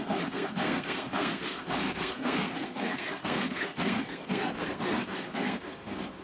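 Cassava roots being grated by hand on a grating board: rhythmic scraping strokes, about three a second, that fade and stop near the end.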